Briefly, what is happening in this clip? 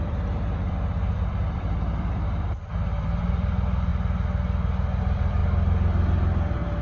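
Engine of a lifted 4x4 truck rock crawling over boulders, low and steady, rising and falling in level as the throttle is worked in short pushes.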